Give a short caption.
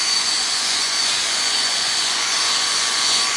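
An electric blower runs steadily, a smooth rushing noise with a constant high whine.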